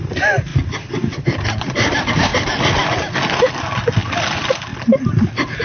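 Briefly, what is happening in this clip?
A roof-rack awning being unpacked and set up by hand: fabric rustling and aluminium legs knocking and clicking as they are pulled out and set, with people talking at times.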